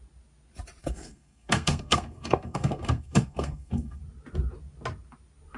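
Hard plastic PSA card slabs clacking: a quick, irregular run of clicks and taps as the cases are set down on a stack and picked up again.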